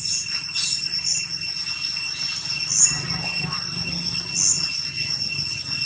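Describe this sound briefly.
Steady high drone of insects, two even tones held without a break.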